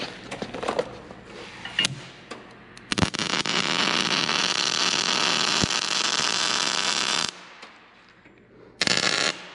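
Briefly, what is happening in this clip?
Wire-feed welder arc crackling steadily as beads are run on steel brackets.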